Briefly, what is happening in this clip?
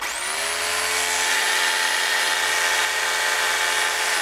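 Makita rotary hammer's electric motor being switched on for a test after repair: two short trigger pulls, each falling in pitch as it winds down.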